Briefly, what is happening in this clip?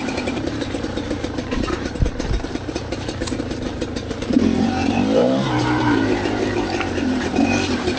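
Kamax KMX 250 two-stroke dirt bike engine being ridden at low speed.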